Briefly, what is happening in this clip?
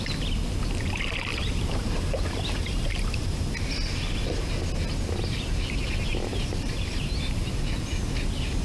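A steady low rumble with faint bird chirps.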